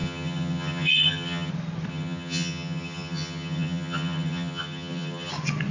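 Bare hands digging and pulling up wet mud clods, with soft squelching and small crackling clicks over a steady low hum. A short, sharp, high chirp rings out about a second in, and fainter high calls follow a little later.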